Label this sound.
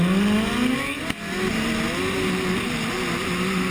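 motorcycle engine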